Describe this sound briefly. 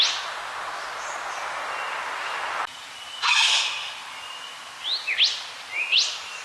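Wattlebird calling: a quick run of short up-slurred notes.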